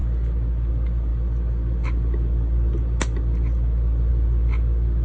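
Steady hum of an RV air conditioner running, with a few short sharp clicks, the loudest about two and a half seconds in.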